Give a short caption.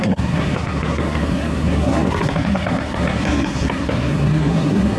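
Performance car engines revving and accelerating away. A Honda Civic Type R's turbocharged four sounds first in short rising-and-falling blips.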